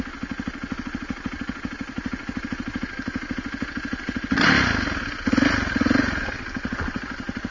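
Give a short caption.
Enduro dirt bike engine idling steadily.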